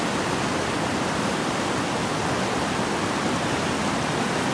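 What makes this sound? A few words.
running water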